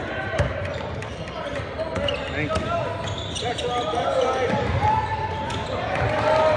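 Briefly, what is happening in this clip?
Basketball game sounds in a large gym: a ball bouncing on the court and the voices of players and spectators.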